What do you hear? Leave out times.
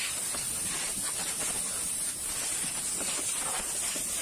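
Compressed-air blow gun on a hose hissing steadily as it blows dust out of a car's engine bay.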